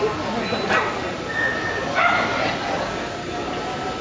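A dog barking: two loud, sharp barks, about a second in and again just after two seconds, over a murmur of voices.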